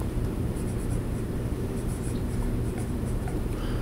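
Ballpoint pen writing on a sheet of paper, faint scratching strokes over a low steady hum.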